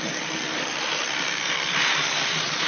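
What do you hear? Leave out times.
Märklin model steam train running along the track.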